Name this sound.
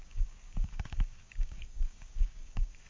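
mountain bike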